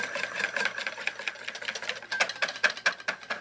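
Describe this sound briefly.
Wire balloon whisk beating heavy cream by hand in a stainless steel bowl.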